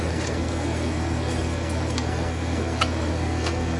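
Front brake caliper of a 2006 Toyota Camry being worked back over the new rotor by hand, giving a few faint metallic clicks, over a steady low machine hum.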